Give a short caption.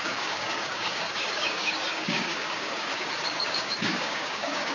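Steady rushing, water-like noise.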